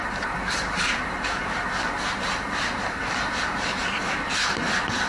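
Pedicure foot file rubbing back and forth on the sole of a foot in quick repeated strokes. A sharp click just after the start and two more near the end.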